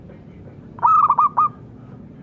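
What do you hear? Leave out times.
Zebra dove (perkutut) calling.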